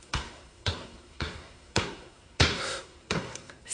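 Footsteps climbing a staircase, a sharp step about twice a second.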